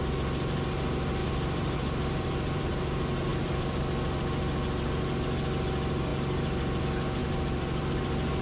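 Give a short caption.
Small helicopter in level flight heard from inside the cabin: steady engine, gearbox and rotor noise, a constant low drone with a fixed higher tone above it.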